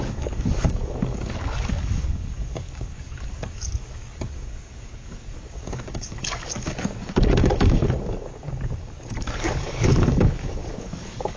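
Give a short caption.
A hooked largemouth bass being reeled to the side of a small jon boat and landed by hand, with water and handling noise throughout.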